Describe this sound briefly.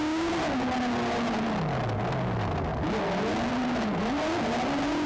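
Citroën Saxo autocross prototype's engine at racing speed, heard from on board, very loud.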